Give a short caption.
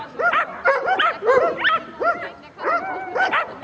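Sighthounds barking and yipping in quick succession, the barks coming thick and fast with hardly a pause.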